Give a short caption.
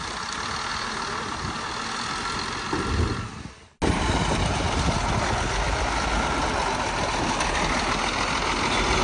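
Heavy diesel earthmoving machinery running.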